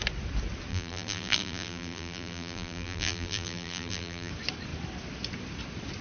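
Puppies rummaging with their heads inside a wicker basket on pebbles: scattered, irregular small clicks, scratches and rustles of wicker, paws and stones.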